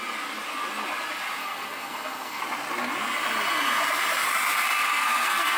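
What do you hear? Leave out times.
Hornby OO gauge model train, a Class 37 diesel locomotive pulling freight wagons, running on its track with a steady motor whine and wheel rumble.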